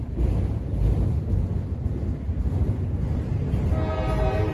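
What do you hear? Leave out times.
Air horn of a CSX freight's lead GE locomotives sounding two blasts as the train pulls away.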